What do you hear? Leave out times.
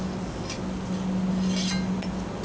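Beef burger patties sizzling on a flat-top griddle, with metal tongs clicking and scraping against the griddle now and then.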